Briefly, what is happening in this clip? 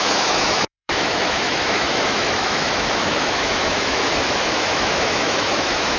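Steady rush of water running over rocks inside a cave, an even hiss with no change in strength.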